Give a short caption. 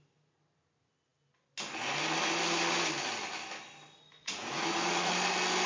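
Electric mixer grinder with a small steel chutney jar grinding coriander leaves, green chillies and ginger.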